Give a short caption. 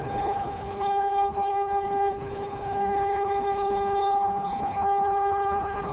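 CNC router spindle milling a pocket in a wooden board.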